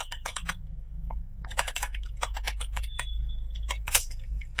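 Computer keyboard being typed on in quick runs of key clicks, with a pause of about a second near the start. A low steady hum sits underneath.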